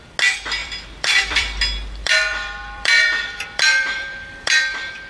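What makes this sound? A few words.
gunshots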